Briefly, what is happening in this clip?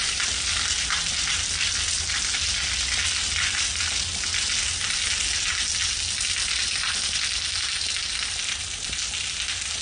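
Steady rain falling, a dense crackling hiss, with water running off the edge of a barrel tile roof in streams; a steady low rumble sits underneath.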